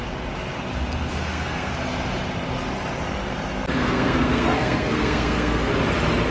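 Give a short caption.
Road traffic: cars, trucks and motorcycles passing on a highway.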